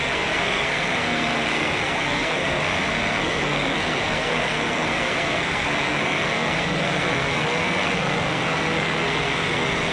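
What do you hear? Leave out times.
A drone's electric motors and propellers buzzing loudly, picked up by the drone's own onboard camera. Several pitches waver up and down as the motors change speed.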